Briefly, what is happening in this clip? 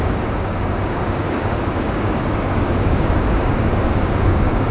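Ocean surf breaking on a rocky beach.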